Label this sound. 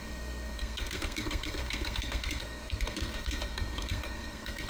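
computer keyboard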